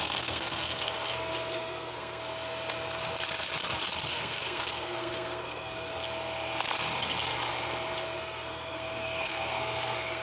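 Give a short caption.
Hart vacuum cleaner running with a steady whine while its brush roll sucks up confetti from carpet.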